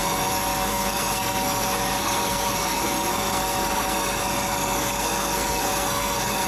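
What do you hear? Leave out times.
An electric blower motor running steadily: a constant whine over rushing air.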